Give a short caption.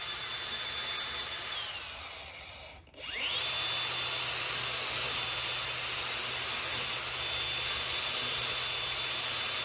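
Cordless DeWalt angle grinder running with a steady high whine while its disc grinds the cutter teeth of a hedge trimmer blade.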